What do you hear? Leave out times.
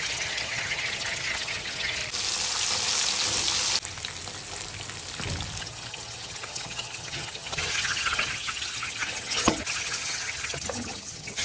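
Steaks of catla fish frying in hot oil in a pan: a steady, crackling sizzle whose loudness jumps up and down several times.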